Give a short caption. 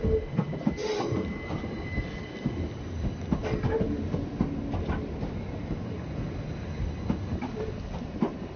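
Southern Class 377 Electrostar electric multiple unit passing close along the platform.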